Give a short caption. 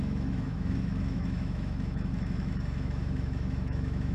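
Bus engine idling, heard from inside the passenger cabin as a steady low drone.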